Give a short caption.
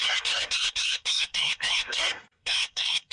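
White-browed crakes calling loudly.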